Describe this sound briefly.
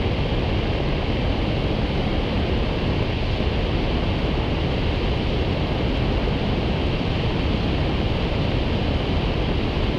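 Steady rush of air streaming past a glider's wing-mounted action camera in flight, an even, unbroken wind roar.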